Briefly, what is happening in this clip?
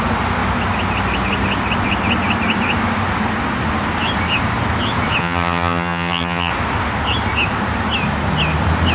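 Steady outdoor background rumble and hiss, like distant road traffic.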